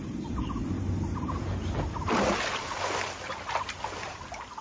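Wild natural ambience: short animal calls repeating about once a second over a low rumble, with a sudden loud rushing noise about two seconds in that fades over a second, then a few sharp knocks.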